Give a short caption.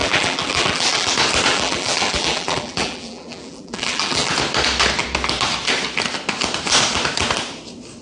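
A tarot deck being shuffled by hand.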